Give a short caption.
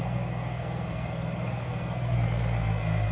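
Steady tractor engine running as a toy RC tractor spins its rear wheel in mud.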